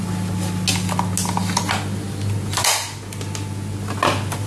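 Scattered light clicks and taps of analog-multimeter test leads and probe tips being handled, with a steady low hum underneath.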